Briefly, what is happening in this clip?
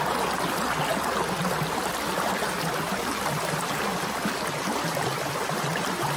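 Small rocky creek rushing and gurgling over stones in a shallow run, a steady watery rush with no letup.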